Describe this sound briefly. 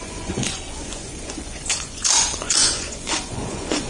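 Close-miked chewing and biting of a person eating rice and vegetables by hand: irregular wet mouth clicks and smacks.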